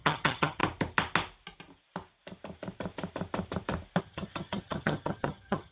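Kitchen knife chopping green onions on a cutting board: a fast run of knocks, about five a second, with a short break about one and a half seconds in.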